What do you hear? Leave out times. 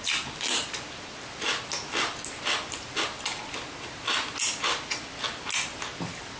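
Close-miked chewing of crunchy raw vegetables.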